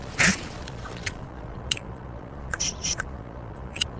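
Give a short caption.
Chewing and biting while eating a hamburger: a run of small wet clicks and smacks.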